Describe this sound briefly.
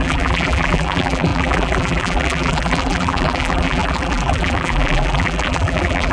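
A tagine simmering over a wood fire: liquid bubbling and sizzling with a dense patter of small pops.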